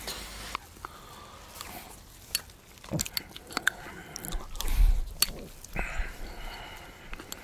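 Close-miked eating of a root beer float with vanilla ice cream: a spoon clicks repeatedly against the glass as he scoops, followed by wet mouth and chewing sounds. A low thump about four and a half seconds in is the loudest moment.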